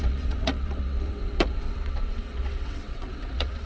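Three separate short clicks from the buttons and switches of a Case IH Puma tractor's armrest multicontroller joystick as it is operated, over a steady low hum.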